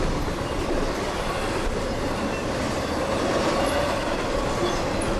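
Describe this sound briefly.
CSX intermodal freight train's container well cars and trailer flatcars rolling past close by: a steady loud rumble and clatter of steel wheels over the rail joints, with a faint steady ringing tone over it.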